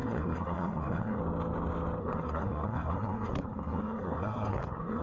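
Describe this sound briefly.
Motorcycle engine running steadily at road speed with wind rushing past the mounted camera. The engine note shifts a few times, and a few sharp clicks break through.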